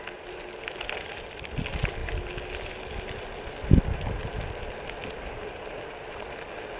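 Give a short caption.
Steady wind and road noise of a bicycle ride.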